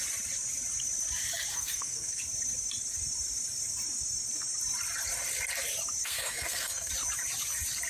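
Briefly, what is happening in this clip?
Yorkshire terrier chewing pieces of apple: scattered wet crunches and mouth clicks over a steady high-pitched hiss.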